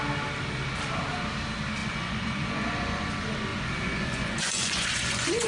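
A steady low hum, then about three-quarters of the way through a sudden rush of water bursting from the bottom valve of a conical stainless brewing tank and splashing onto the floor. It is the sign that the tank has filled with water.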